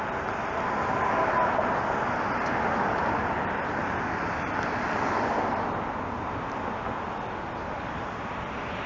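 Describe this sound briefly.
Steady road traffic on a city street.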